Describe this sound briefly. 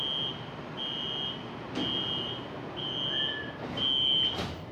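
LRT train door-closing warning.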